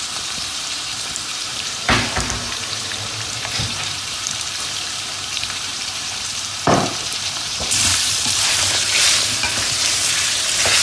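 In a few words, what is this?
frying food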